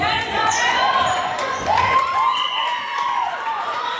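Many young girls' voices shouting and cheering together, breaking out suddenly a moment in during a volleyball rally, with a few sharp slaps of ball contacts or hand claps.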